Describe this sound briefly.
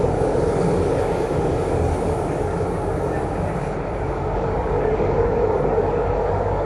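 Light-rail (Stadtbahn) car running through a tunnel, heard from inside the car: a steady rumble of wheels on rail and running gear that swells and eases a few times.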